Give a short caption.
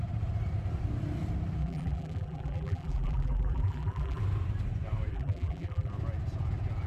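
A Philippine tricycle's motorcycle engine running steadily, heard from inside the sidecar.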